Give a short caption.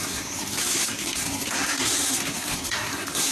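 Automatic stick-on labeling machine running, with a steady hum and hiss from its conveyor and drives. Glass bottles clink and knock against the guides, star wheel and each other at irregular intervals.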